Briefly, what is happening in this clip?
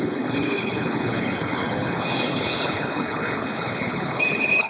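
Steady noise of city road traffic.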